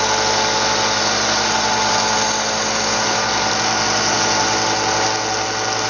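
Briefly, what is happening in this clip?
Small benchtop bandsaw running steadily with a low motor hum, its blade hissing as it cuts a small wooden block round on a centre pivot pin.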